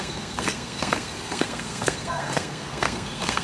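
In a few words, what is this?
train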